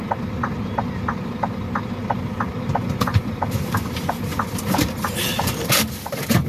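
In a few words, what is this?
vehicle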